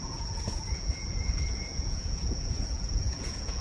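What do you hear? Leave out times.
Forest insects chirring steadily on one high pitch.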